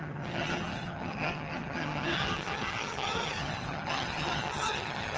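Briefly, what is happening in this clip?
Kyosho MP10 1/8-scale nitro buggy's engine revving up and down as it is driven, its pitch rising and falling over and over.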